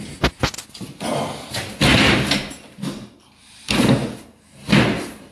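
Half a dozen irregular knocks and bangs with short echoes in the room, the sharpest about four and a half seconds in.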